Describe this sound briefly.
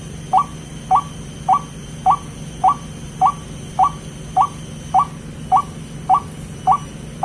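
White-breasted waterhen call played back as a trapping lure through a Bluetooth speaker.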